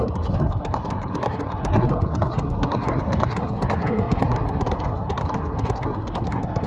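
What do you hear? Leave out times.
Hoofbeats of an Arabian horse being ridden at speed on sand, a steady run of regular strikes. Wind rushes on the microphone under them.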